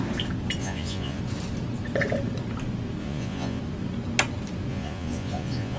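Liquid dripping and trickling from a small container into a glass of water, in scattered little plinks, with one sharper tick about four seconds in, over a low steady room hum.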